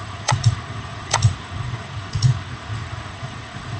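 Three short, sharp computer mouse clicks against near silence, the last one fainter.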